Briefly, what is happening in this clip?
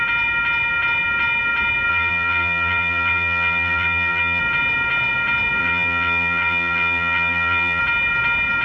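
Railroad grade-crossing warning bell ringing in a rapid, even repeating ding, the crossing active to warn of an approaching train.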